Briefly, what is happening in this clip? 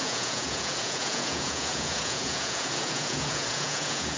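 Steady rain falling on garden plants and soil, an even hiss, with an uneven low rumble underneath.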